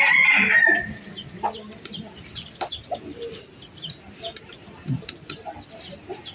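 A rooster crows once, about a second long, near the start. Faint scattered clicks and taps from eating off steel plates follow.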